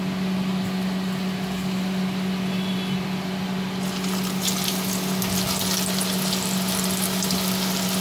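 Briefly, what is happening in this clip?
Coated okra deep-frying in hot oil in a steel kadai.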